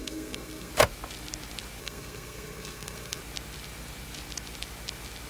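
A lo-fi piano track ends in its first half-second, leaving a faint vinyl-style crackle with scattered clicks and one louder click about half a second in.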